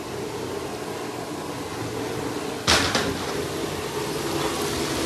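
Steady hiss and hum of soft-shell crawfish frying in oil in a King Cooker deep fryer, with one sharp clunk about two and a half seconds in.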